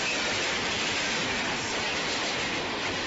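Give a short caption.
Freight train cars rolling past at close range over a railway bridge.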